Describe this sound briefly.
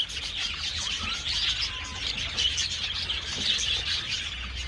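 A flock of small aviary birds chirping and twittering continuously, many quick overlapping chirps with no pause.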